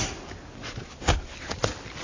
Laurie's peat bank, between Blackton and Hestinsetter, Shetland Islands, UK - Ingrid cutting peat from Laurie's peat bank
All over Shetland people still have peat cutting rights. If you look at the satellite image of this landscape, you can see dark lines running off the track; these are strips of land which have been cut back to reveal the young coal beneath. This is annually harvested in small quantities and used as a domestic fuel to heat the home throughout winter. There are many historic images of Shetland women walking with large keshies on their backs, filled with cut peats, and knitting as they walk; I was interested in listening to the labour associated with the peat harvest, and Laurie's mother, Ingrid, kindly agreed to cut some peat for me so I could hear how this work sounds. This is the wrong time of year to cut peat, as the ground is dry. Normally the work is done in May, when the winter rains have wet the earth through, and when the birds are very much noisier than they are here in this recording!
August 2013